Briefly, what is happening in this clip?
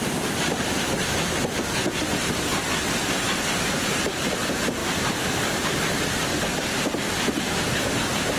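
Train running along the track: a steady rumble of wheels on rail with faint irregular clicks.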